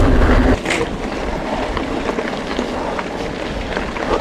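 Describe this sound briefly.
Mountain bike ridden along a dirt and gravel trail: tyres rolling over the ground, with the bike rattling and a few sharp knocks over bumps, and wind on the microphone.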